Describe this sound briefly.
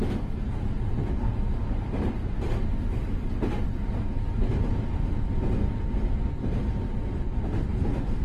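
Meitetsu 3100 series electric train running: a steady rumble with wheels clicking over rail joints and a steady motor whine.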